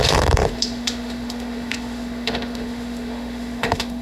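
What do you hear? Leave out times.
Seasoning shaken from a plastic shaker-top container into a measuring spoon. There are two loud bursts of shaking noise.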